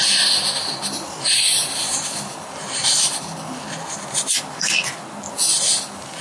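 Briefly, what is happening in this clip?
Pencil point scratching across paper in a series of short cursive writing strokes, with a few sharp ticks between them.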